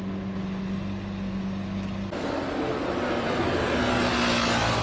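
A Lamborghini Murciélago's V12 engine running at low speed with a steady drone. Then an Aston Martin V12 coupé accelerates past, growing louder and rising in pitch to a peak near the end.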